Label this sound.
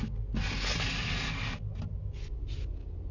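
plastic container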